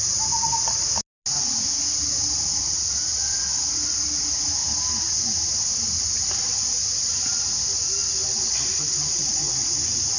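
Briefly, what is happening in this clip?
Steady high-pitched drone of an insect chorus in forest, with faint scattered calls underneath.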